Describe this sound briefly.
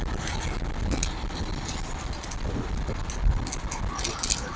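Motorcycle engine running steadily while riding, with wind and road noise on the microphone.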